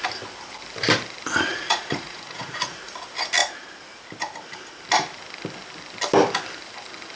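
Irregular light clicks and taps of a small brass telescope tube and a small metal pick being handled, as a paper disc is pressed into the tube's end cap.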